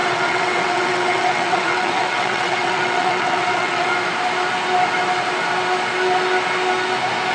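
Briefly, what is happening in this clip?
Countertop blender motor spinning up.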